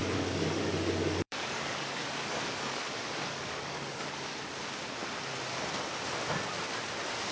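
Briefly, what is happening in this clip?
Boat outboard motors running at speed with a steady low drone, over the rush of wake and waves and wind on the microphone. The drone grows louder as a boat passes close.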